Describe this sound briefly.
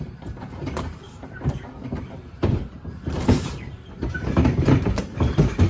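Boxing gloves landing in sparring: irregular sharp slaps and thuds, some in quick flurries, over a steady low rumble.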